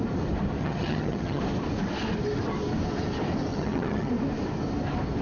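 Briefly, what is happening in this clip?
Passenger train behind steam tank locomotive 42085 running at low speed: steady, loud rumble of carriage wheels on the rails with clatter over the rail joints.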